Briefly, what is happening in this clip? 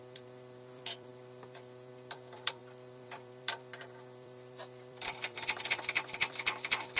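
Scattered small metallic clicks and taps of screws and a screwdriver being worked on a chuck and backplate, over a steady low hum.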